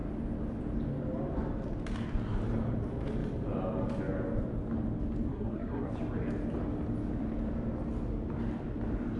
Haymarket NSW, Australia - UTS Library stairwell
Recorded on an Olympus LS-12
13 May 2015